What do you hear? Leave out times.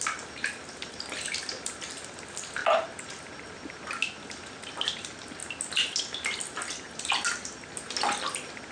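Indian Runner ducklings paddling and dabbling in shallow bathwater.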